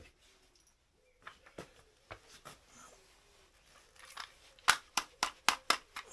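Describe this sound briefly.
Hand tools being handled: scattered faint knocks and clicks.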